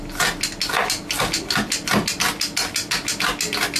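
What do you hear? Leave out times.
Kitchen knife finely chopping dill on a wooden cutting board.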